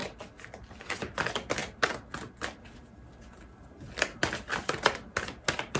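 A deck of tarot cards being shuffled by hand: quick, irregular card flicks and slaps, with a short pause midway before the shuffling picks up again.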